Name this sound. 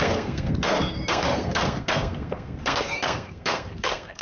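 pistol gunfire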